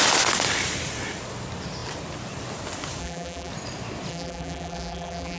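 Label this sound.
footsteps in brush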